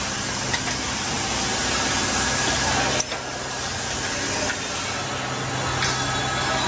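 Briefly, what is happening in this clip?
A steady mechanical hum, with a few sharp metal clinks as a suspension arm is worked into place under the car.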